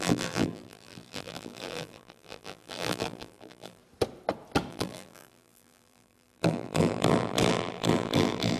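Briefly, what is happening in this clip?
Half-inch plywood divider knocked and shifted about as it is fitted into a wooden frame, with scattered irregular knocks.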